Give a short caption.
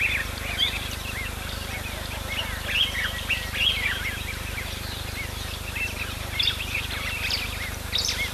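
Small birds chirping in short scattered bursts over a steady faint hiss of the open bush.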